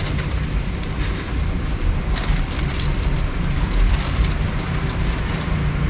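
Steady low rumble of city street background, with scattered faint clicks of a cat crunching dry kibble.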